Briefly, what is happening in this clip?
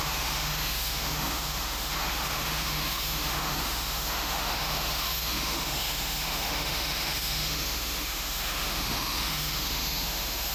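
Carpet steam-cleaning (hot water extraction) machine running with a steady low hum, under the constant hiss of the cleaning wand spraying and sucking up water from the carpet.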